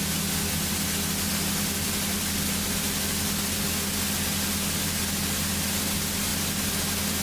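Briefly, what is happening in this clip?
Single-engine light aircraft's piston engine running at taxi power, a steady hum under a strong even hiss.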